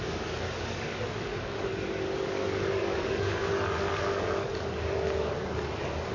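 A motor vehicle's engine running in street traffic, a steady hum that grows through the middle and fades out near the end.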